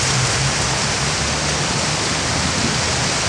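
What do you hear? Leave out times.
Floodwater rushing over a street, a steady roar of moving water, with cars driving through it, their tyres splashing and engines giving a low rumble underneath.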